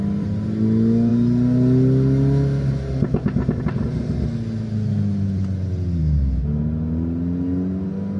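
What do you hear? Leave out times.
Car engine revving.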